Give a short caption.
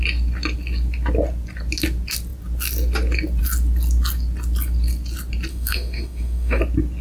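Close-miked chewing of pepperoni pizza with extra cheese, with many short clicks and crunches of bites scattered throughout.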